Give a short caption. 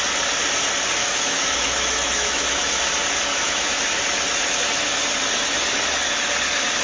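Band sawmill running steadily, its blade cutting lengthwise through a young teak log on the carriage.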